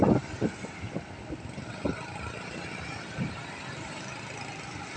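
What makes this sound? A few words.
excavator engine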